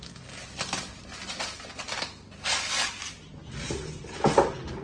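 Salt being added by hand to hummus in a blender cup: several short, crunchy, scraping noises with light clicks.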